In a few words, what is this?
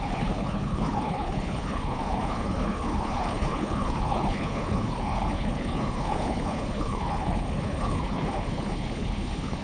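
warning signal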